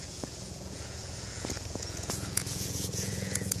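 A low engine hum with a fast, even pulse, growing steadily louder, with a few faint clicks over it.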